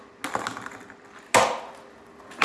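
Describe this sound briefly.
Skateboard on a concrete floor during kickflip attempts: many sharp wooden clacks and knocks in irregular clusters as the deck is popped, flipped and slapped down and the wheels land. A faint steady hum runs underneath.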